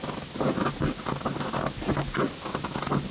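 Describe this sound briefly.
Scissors cutting cotton knit T-shirt fabric: a long, irregular run of short snips as the blades close again and again through the cloth.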